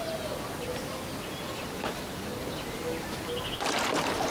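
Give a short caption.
Outdoor ambience with small birds chirping here and there, including a short rapid trill.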